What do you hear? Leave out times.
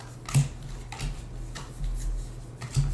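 Baseball trading cards being flipped off a stack by hand, one card after another, with several sharp snaps and rustles as each card is slid off.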